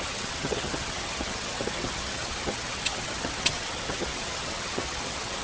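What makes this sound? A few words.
wire handling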